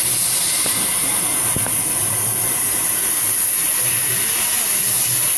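CO2 laser cutting machine cutting sheet metal, its assist gas hissing steadily out of the cutting-head nozzle; the hiss cuts off right at the end as the cut finishes. Two faint clicks come about a half and one and a half seconds in.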